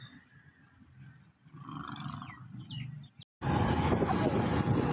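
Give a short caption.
Outdoor street background with low rumble and a few short bird chirps.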